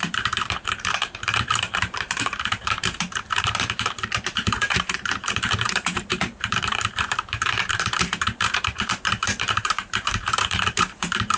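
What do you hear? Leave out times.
HyperX Alloy Origins 65 mechanical keyboard being typed on with both hands, keys clacking in quick succession.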